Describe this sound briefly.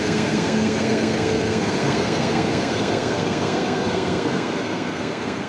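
ER9M electric multiple unit running past, with wheels rumbling and clattering on the rails and a traction-motor whine that climbs steadily in pitch as the train picks up speed.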